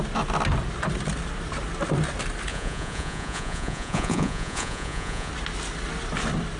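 A passenger getting out of a car: clothing rustle and a series of clicks and knocks from the door and seat, then a car door shut with a loud thud about six and a half seconds in, after which the cabin goes quieter. A low rumble of the car runs underneath.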